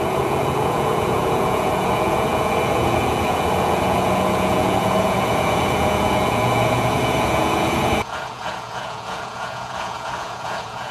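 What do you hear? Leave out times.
Electrolux top-loading washing machine running a short spin while it drains.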